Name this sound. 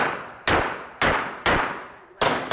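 gunshot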